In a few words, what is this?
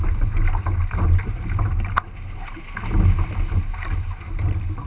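rowing boat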